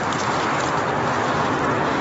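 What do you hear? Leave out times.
Steady outdoor background hiss with faint, scattered light ticks.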